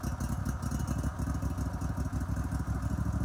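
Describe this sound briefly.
Zero-turn mower's 25 hp Briggs & Stratton Professional Series V-twin being started.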